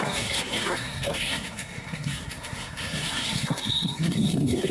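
Electric RC monster trucks of the Tamiya Clod Buster type racing on dirt: a thin high motor whine that dips briefly a few times, with scattered clicks and knocks. People's voices come in over it from about four seconds in.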